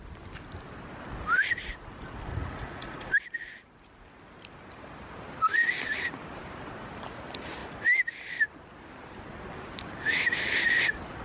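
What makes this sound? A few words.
whistling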